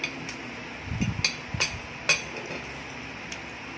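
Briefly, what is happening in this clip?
Scattered light clicks and clinks of a fork on a plate during a meal, with a few soft thumps of handling food.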